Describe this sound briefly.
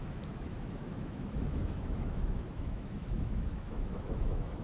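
Steady rain falling with a low thunder rumble underneath.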